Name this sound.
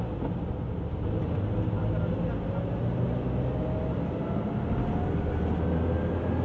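car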